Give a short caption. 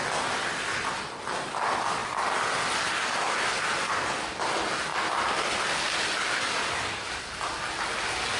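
Wet rug being washed by hand: a continuous rushing, scrubbing noise with irregular louder strokes.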